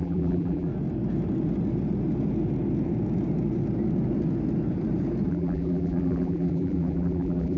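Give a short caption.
Steady cabin drone of a Boeing 737 during descent: engine and airflow noise heard from inside the cabin, deep and even, with no change.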